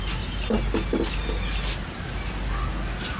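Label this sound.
animal call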